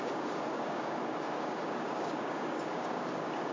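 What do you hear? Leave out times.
Steady rushing cabin noise of a Boeing 777 airliner in cruise flight, the engines and airflow past the fuselage, with a few faint clicks.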